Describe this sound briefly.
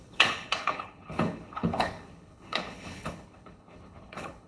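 Handling noise as a multi-core power cable is pushed and worked through the cable entry into the plastic casing of a BP Pulse home EV charger. It is a string of irregular clicks and knocks.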